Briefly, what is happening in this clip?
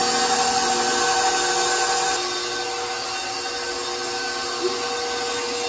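Electric stand mixer running with its paddle attachment, beating marshmallow fluff into buttercream.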